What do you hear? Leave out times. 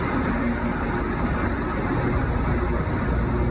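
Loud, steady machine-like roar with a low hum underneath, from the soundtrack of footage shot inside a warehouse packed with trucks, played back over an auditorium's speakers.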